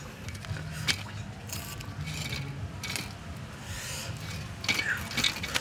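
Grilled whole duck being handled and lifted off a wire grill rack into a woven bamboo basket: scraping and rustling with a few sharp clicks, loudest about half a second in and again near the end.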